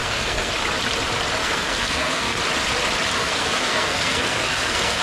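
Steady, even rushing noise of the kind running water makes, with no separate sounds standing out and no change in level.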